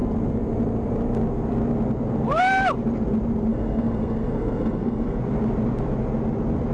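Steady road and engine drone inside the cabin of a remapped 2007 Mini Cooper S Clubman at cruising speed, its turbocharged 1.6-litre four-cylinder holding a constant low hum. About two seconds in, a short whoop rises, holds and falls.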